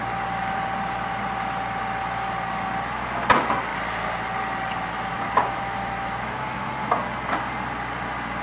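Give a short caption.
Link-Belt 4300 excavator's Cummins LTA10-C six-cylinder diesel running steadily with a steady whine as the boom and grapple move.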